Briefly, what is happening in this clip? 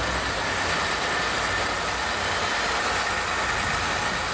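Several farm tractors' diesel engines running at a maize silage clamp, their revs shifting as they push and tip the chopped maize.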